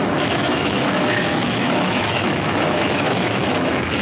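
Hardcore punk band playing live at full volume, heard as a dense, distorted wall of sound in which the drums are hard to pick out.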